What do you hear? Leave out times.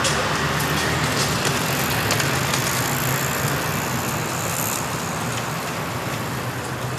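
City street traffic: cars passing.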